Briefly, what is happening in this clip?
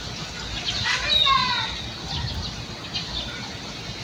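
Birds calling.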